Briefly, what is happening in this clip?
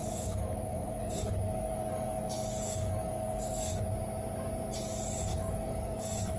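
CNC milling machine spindle spinning a nylon workpiece in a scroll chuck while a fixed turning tool cuts it.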